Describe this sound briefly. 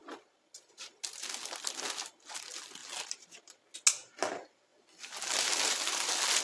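Cellophane bag crinkling and rustling in bursts as hands gather its top around folded dish towels.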